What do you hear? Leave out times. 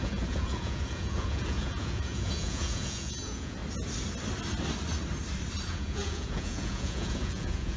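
A freight train's cars, tank cars, covered hoppers and boxcars, rolling past at close range.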